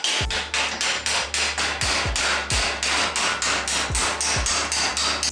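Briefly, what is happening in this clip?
Hammer striking steel parts of a welded tractor frame.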